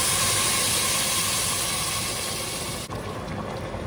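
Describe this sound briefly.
Green tomatillo salsa poured onto browned pork in a hot pot, sizzling and hissing loudly as the liquid hits the hot metal and oil. The sizzle eases slowly.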